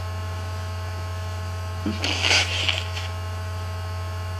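Steady electrical mains hum in the recording, with a brief breathy noise about two seconds in.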